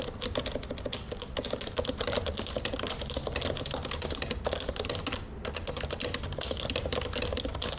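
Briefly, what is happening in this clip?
Continuous fast typing on an HHKB Professional Classic with stock, unsilenced 45 g Topre switches: a quick stream of keystrokes with a rattly, loud keycap sound.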